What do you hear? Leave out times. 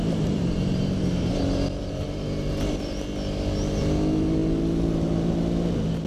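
Motorcycle engine heard from the rider's seat at speed, its pitch climbing as it accelerates and falling back as the throttle eases, several times over.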